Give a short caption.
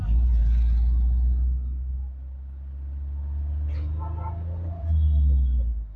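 Tata Intra V20 bi-fuel pickup's 1199 cc engine running steadily while being driven.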